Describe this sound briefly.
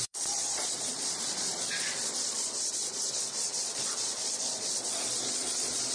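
Sandpaper rubbed back and forth by hand on the wooden edge of a dining table before polishing: a scratchy rubbing in quick strokes.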